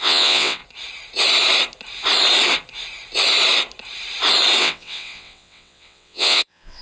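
Five loud hissing bursts of rushing air, about one a second, each lasting about half a second, then a shorter burst near the end.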